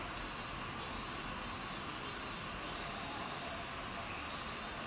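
Steady, even hiss with no other distinct sound.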